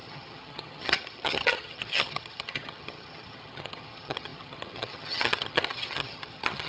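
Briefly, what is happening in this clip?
Plastic accordion side panel of a window air conditioner being handled and slid into the unit's side rail.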